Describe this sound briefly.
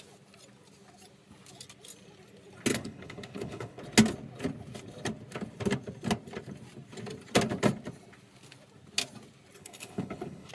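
Thin sheet-steel panels of a homemade tent stove being handled and fitted together: scattered metallic clicks, clinks and knocks, with short stretches of metal scraping and sliding.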